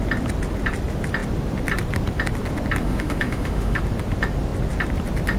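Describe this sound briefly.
Chinese dwarf hamster chewing a green leaf.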